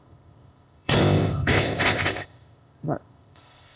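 Loaded barbell with bumper plates dropped from overhead onto a rubber gym floor: a loud crash about a second in, then a couple of bounces and rattling plates dying away over about a second and a half. Near the end, a short burst of TV-static hiss.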